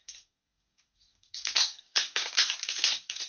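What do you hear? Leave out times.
Plastic film seal being torn and peeled off a cosmetic bottle.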